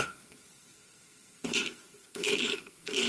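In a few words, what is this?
toy gear crank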